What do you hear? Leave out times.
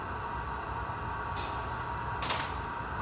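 Steady drone of the glassblowing workshop's furnace burner and blower, with a few sharp metal clinks of the glassblower's tools, three in all.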